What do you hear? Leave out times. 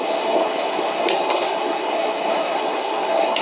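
A metal spoon clicking against a lacquered bowl while yogurt is scooped and eaten.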